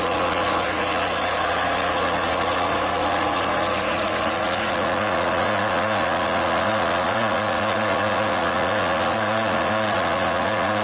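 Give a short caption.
Massey Ferguson tractor running a PTO-driven forage chopper that is chopping napier grass and blowing it into a trailer: a loud, steady machine hum.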